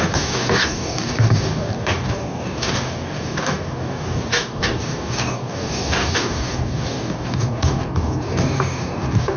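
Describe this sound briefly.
Cardboard and paper packaging of a watch box handled by hand: rustling, sliding and scraping of card, with frequent sharp clicks and taps.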